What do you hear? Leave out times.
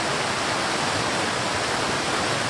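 A cascading waterfall tumbling down rock ledges: a steady, unbroken rush of falling and splashing water.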